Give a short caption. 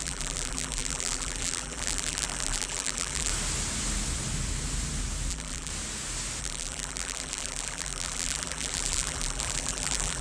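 Thunder rumbling over steady heavy rain.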